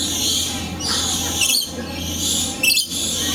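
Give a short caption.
Lories and lorikeets in an aviary chattering with dense high-pitched chirps.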